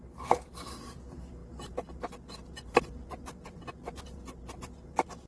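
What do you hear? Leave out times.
Kitchen knife cutting potatoes, carrot and hot dogs on a wooden cutting board.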